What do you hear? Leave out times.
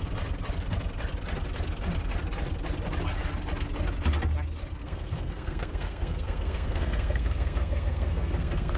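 UTB Universal 445 tractor's four-cylinder diesel engine running as the tractor is driven, heard from the cab; it runs nicely.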